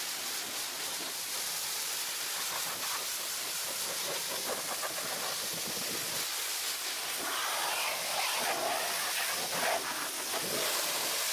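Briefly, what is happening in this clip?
Pressure washer jet blasting dried mud off a pickup's fender, wheel well and tire.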